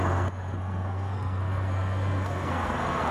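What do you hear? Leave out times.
Diesel engine of a Freightliner semi truck pulling double belly-dump gravel trailers, running with a steady low hum among passing traffic.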